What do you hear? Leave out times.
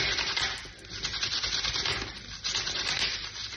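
Toothbrush bristles scrubbing a tarnished silver bangle: a faint, rapid scratchy brushing in short spells with brief pauses.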